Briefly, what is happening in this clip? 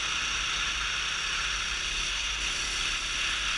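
Go-kart engine running at racing speed, with heavy wind buffeting on the onboard camera microphone.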